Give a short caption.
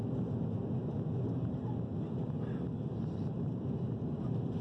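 Jet airliner cabin noise in flight: the steady low rumble of the engines and rushing air, unbroken and even.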